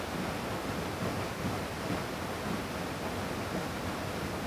Soundscapes > Indoors
Raining-softly-on-roof-from-inside
This was recorded in my last floor appartment, and it was raining a little on the roof juste above my head. Soft ambiance for the background.
appartment, weather, inside, cozy, ambiance, rain